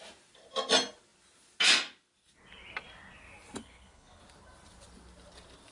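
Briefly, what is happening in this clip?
Tool work on a rusty saw: after a low hum comes a long run of short, sharp knocks and scrapes.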